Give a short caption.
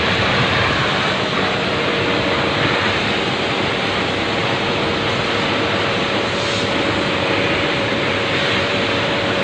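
Pressure washer spraying water onto a refrigeration condensing unit's condenser coil: a steady loud hiss of the jet with a steady hum underneath.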